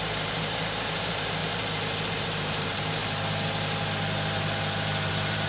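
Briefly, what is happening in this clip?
2006 Mazda 5's four-cylinder engine idling just after start-up, running on a freshly fitted EGR valve.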